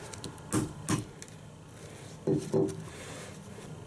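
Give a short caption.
Short, sharp knocks and clicks of kitchen items being handled.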